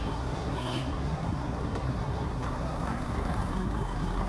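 Kawasaki Ninja ZX-6R's four-cylinder engine running as the motorcycle rides slowly through city traffic, under a heavy, steady low rumble.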